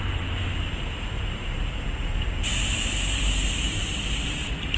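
Articulated Irisbus Cristalis trolleybus driving slowly through a turn towards the listener: steady electric-drive hum with a high band over low tyre and road rumble. A louder hiss joins in for about two seconds from midway, then stops suddenly.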